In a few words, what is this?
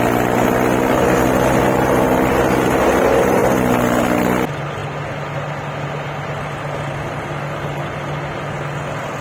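tractor engine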